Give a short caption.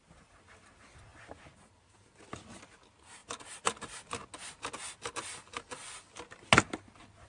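Microfiber towel being handled and rubbed over a car's plastic under-dash panel.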